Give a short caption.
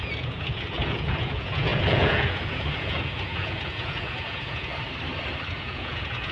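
Truck engine running, heard from inside the cab as the truck rolls slowly.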